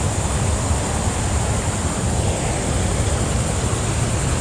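Steady rush of water pouring over a small waterfall, with wind on the microphone.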